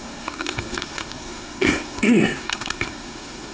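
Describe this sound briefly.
Swiss-made Waltham 17-jewel pocket watch ticking with rapid, even ticks, running steadily.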